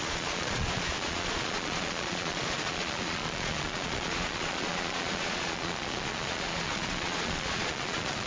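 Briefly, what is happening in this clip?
Steady rushing of a tall waterfall plunging down a rock face, an even wash of water noise.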